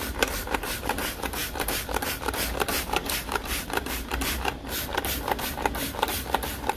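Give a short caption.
Hand trigger spray bottle misting plants, pumped over and over in quick strokes, each pull a short spray hiss, with a few brief pauses between runs.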